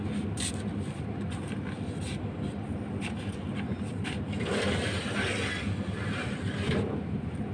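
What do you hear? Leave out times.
Cloth rustling and handling noise as a kitten's leg is wrapped, over a steady low background rumble.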